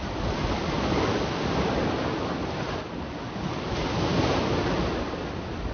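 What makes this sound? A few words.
sea waves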